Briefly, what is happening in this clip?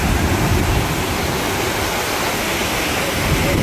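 Steady rush of churning white water from the Rhine Falls, an even, unbroken noise.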